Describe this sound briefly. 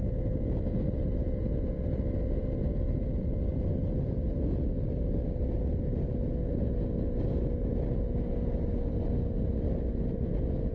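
Sport motorcycle's engine droning steadily at highway cruising speed under heavy wind rush on the mounted camera's microphone.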